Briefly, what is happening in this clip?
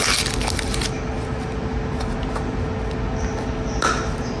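Plastic packaging being handled: thin plastic packets crinkling in short bursts, with scattered sharp clicks of small clear plastic nail-charm boxes being opened and set down.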